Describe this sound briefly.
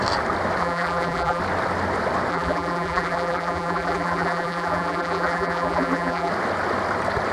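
Shallow mountain creek flowing over small rock ledges and cascades, heard from just above the water surface: a steady, unbroken rush of water.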